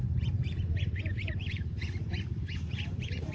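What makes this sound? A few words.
gosling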